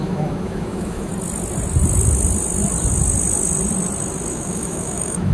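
A stridulating insect makes a faint, steady, high-pitched trill that starts about a second in and stops just before the end. A faint low rumble sits beneath it in the middle.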